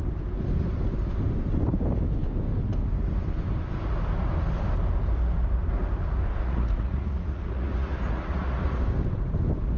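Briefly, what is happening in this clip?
Wind rumbling on the microphone with road and traffic noise while riding, steady throughout.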